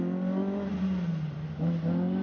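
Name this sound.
car engine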